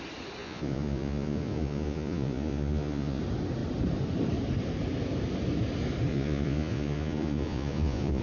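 Ocean surf breaking on a beach, with wind buffeting the microphone: a steady low rumbling noise that jumps up suddenly about half a second in.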